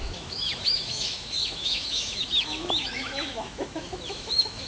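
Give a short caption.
Several wild birds singing and chirping in woodland.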